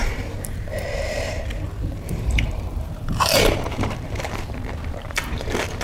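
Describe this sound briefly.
A person biting and chewing crisp pani puri shells.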